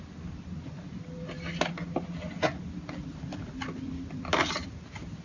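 Light taps and clicks of a cat-teaser wand knocking against a cardboard teaser box as it is handled, with a short scraping rustle late on as the loudest sound.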